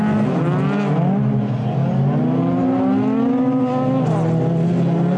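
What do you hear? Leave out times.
Rallycross cars racing at full throttle: the engine note climbs hard and drops back again and again as the cars change gear and brake into corners, with tyre and gravel noise as they slide through the turns.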